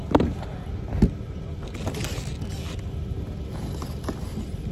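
Handling noise from a hand-held phone: two sharp knocks about a second apart near the start, then a stretch of rustling, over the steady hum and chatter of a busy warehouse store.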